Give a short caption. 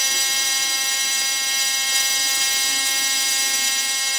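TIG welder arc buzzing steadily as a bead is run along a hairline crack in an aluminium boat hull, the AC arc used for aluminium giving an even, high buzz.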